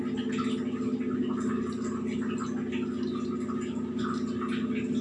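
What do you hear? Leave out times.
A steady low background hum, with faint rustles and small ticks of hands pinching and folding momo dough.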